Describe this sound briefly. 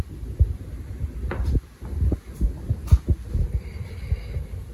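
Footsteps on a concrete floor and knocks from a handheld camera being carried: a run of uneven low thumps.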